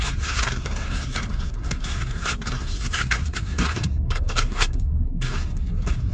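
A dense run of small scrapes, crackles and rustles as a container of crunchy cornstarch chunks is opened by hand, letting up briefly twice past the middle.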